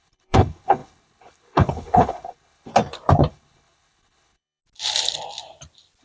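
A run of sharp metallic knocks and clanks from a socket extension and other hand tools being handled against the car's dashboard, mostly in pairs, with a short rustling scrape about four and a half seconds in and one last knock near the end.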